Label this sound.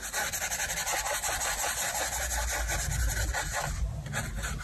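brush on paper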